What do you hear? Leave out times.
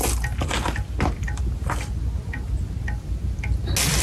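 A few faint scattered ticks.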